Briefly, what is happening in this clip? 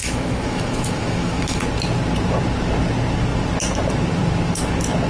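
A handful of faint, sharp clicks from a small plastic cable connector being handled as a crimped wire end is fitted into it.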